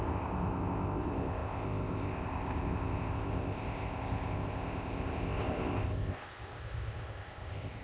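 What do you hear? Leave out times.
Fishing boat's engine running hard with a steady drone.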